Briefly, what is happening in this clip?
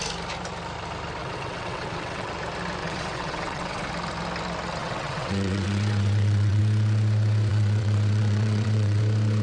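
Petrol plate compactor running, its vibrating plate giving a loud, steady, even hum as it works over a sand bed.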